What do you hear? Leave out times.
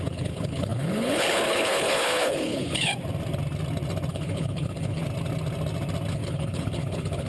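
Drag car engine at full throttle, its pitch climbing and dropping back again and again as it accelerates through the gears. After an abrupt change, an engine runs steadily, heard from underneath the car, with one quick rev up and back down.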